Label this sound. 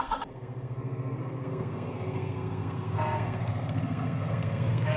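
model locomotive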